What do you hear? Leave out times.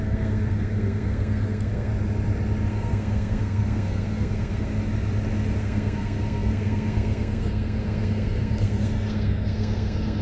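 A steady engine hum, an engine idling without change.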